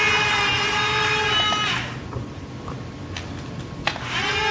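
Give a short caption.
The electric track-drive motors of a homemade RC Johnny 5 robot whine as it is driven in spurts.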